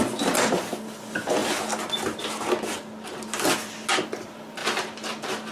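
Cardboard box flaps being pulled open and crumpled kraft packing paper rustled by hand, with a few sharp snaps: one about half a second in and two close together around three and a half seconds in.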